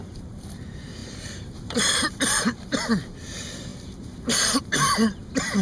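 A man coughing in two bouts of several harsh coughs each, the first about one and a half seconds in and the second about four seconds in.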